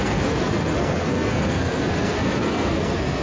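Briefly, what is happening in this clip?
Surf washing onto a sandy beach.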